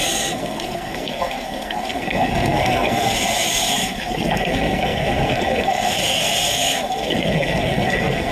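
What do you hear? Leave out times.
Scuba regulator breathing underwater.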